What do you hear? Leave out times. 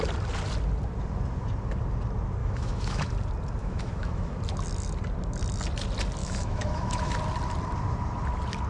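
A small fishing boat on the water: a steady low rumble with water noise, and scattered light clicks and knocks.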